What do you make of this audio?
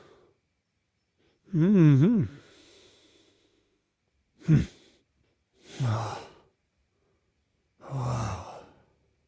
AS012949 admiration
voice of user AS012949
admiration, respect, wordless, esteem, human, favor, male, vocal, man, regard, voice